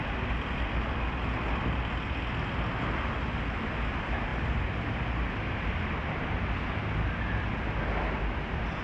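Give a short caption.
Steady road traffic noise: the engines and tyres of a line of cars and a small flatbed truck on a busy street, an even rumble and hiss without distinct events.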